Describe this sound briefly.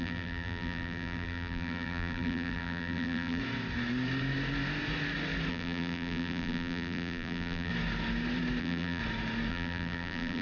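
Ski-Doo Renegade 1200 snowmobile's four-stroke three-cylinder engine, heard from the rider's seat.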